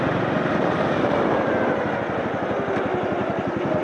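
Motorcycle engine running while riding, a steady run of low firing pulses under a continuous rush of noise, picked up by a camcorder's built-in mic taped inside the rider's helmet.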